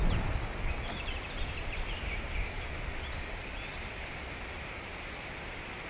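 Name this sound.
wind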